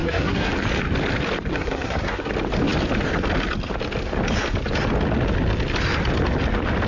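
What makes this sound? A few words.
mountain bike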